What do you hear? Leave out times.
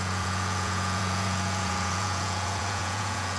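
International Harvester 1066 tractor's turbocharged six-cylinder diesel running under load while pulling a disk harrow through cornstalks.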